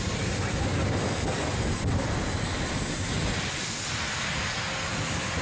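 Jet dragster's jet engine running loud and steady at high power with the afterburner lit.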